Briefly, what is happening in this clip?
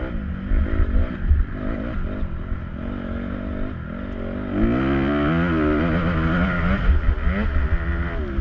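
Motocross bike engine revving up and dropping off again and again as the rider throttles, shifts and backs off through the track's corners and jumps, with a few short cuts in throttle. Wind rumbles on the helmet-mounted microphone underneath.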